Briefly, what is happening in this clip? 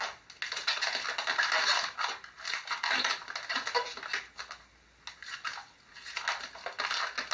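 Long latex modelling balloon squeaking and rubbing under the hands as it is twisted off into a row of small bubbles. It comes in several spells with short pauses between.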